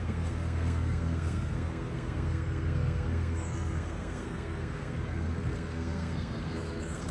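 Steady low hum of an electric box fan running.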